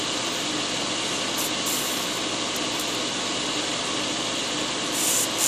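Steady whir of an electric fan running, with a few brief, faint high hisses around two and five seconds in as the soldering iron is retinned with flux-cored solder.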